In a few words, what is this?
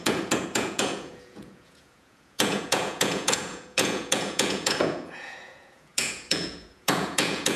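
hammer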